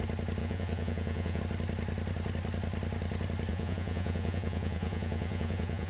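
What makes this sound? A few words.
UTV exhaust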